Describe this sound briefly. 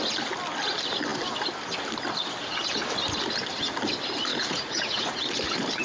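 Small waves lapping against a concrete lakeshore wall.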